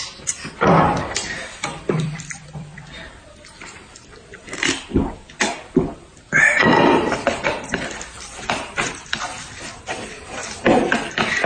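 Table eating noises: chopsticks and a spoon clicking and scraping against plates and bowls, with chewing. The loudest sound comes about six and a half seconds in, a noisy burst as a glass bowl of liquid is drunk from.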